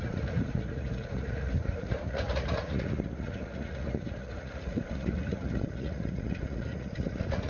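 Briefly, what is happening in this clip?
Steady low wind and road noise on the microphone of a vehicle riding along a road.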